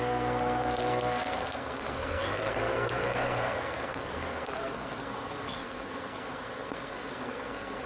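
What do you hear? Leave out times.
Honeybees buzzing around an open hive during a nuc installation.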